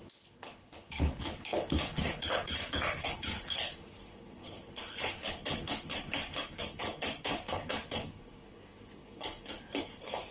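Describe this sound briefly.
Metal balloon whisk beating thick crêpe batter in a glass bowl: a fast run of clicks and scrapes as the wires strike the bowl.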